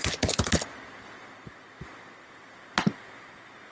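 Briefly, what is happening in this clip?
Typing on a computer keyboard in three short bursts, with single mouse clicks scattered between them.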